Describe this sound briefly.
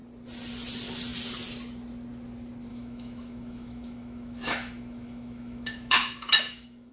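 Kitchen dishes and utensils handled.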